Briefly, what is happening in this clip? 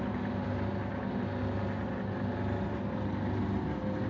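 Fortis metal lathe running just after being switched on: a steady mechanical hum from its motor and gearing, with a low regular pulsing.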